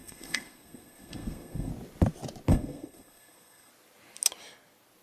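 Low handling rumble with two dull thumps about two and a half seconds in, then dead silence broken by one faint click.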